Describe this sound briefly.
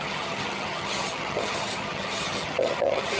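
Dry-erase marker writing on a whiteboard.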